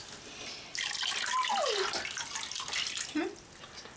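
Water poured from a cup splashing over a baby in an infant bathtub, for about two seconds starting about a second in.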